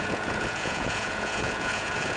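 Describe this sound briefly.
Engine and road noise of a small vehicle being ridden down a street, heard from on board.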